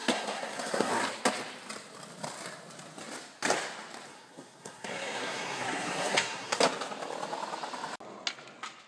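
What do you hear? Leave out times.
Skateboard rolling over square paving tiles, its wheels clicking over the joints in quick even runs, broken again and again by sharp cracks of the board being popped and landing.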